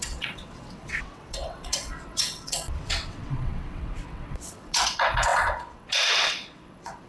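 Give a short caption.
Steel gearbox gears and shafts of a Triumph Tiger Cub engine clicking and clinking as they are fitted by hand into the aluminium crankcase, with a few longer metal scrapes as parts slide into place.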